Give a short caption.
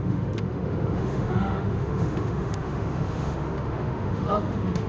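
Steady road and engine rumble heard inside the cabin of a moving car, without any change in pace.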